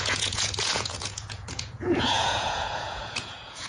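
Foil wrapper of a Pokémon booster pack crinkling and tearing as it is ripped open by hand, the crackling densest in the first second. This is followed by a softer rustle and a couple of small clicks near the end.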